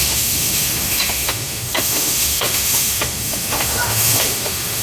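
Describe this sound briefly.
Socket wrench with an extension working the 12 mm bolts of a stabilizer-bar bushing bracket: scattered sharp metal clicks and clinks over a steady hiss.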